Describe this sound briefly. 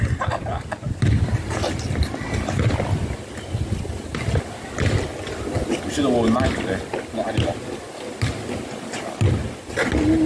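A football kicked at a small goal on an outdoor court.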